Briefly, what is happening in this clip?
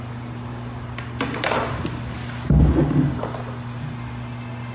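Hammer driving the nails of a wooden carpet tack strip into a hardwood floor.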